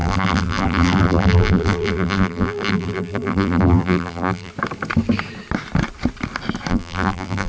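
Close handling noise from the camera and its mount being touched and moved: irregular clicks, knocks and rubbing, with a short steady tone lasting about two seconds near the middle.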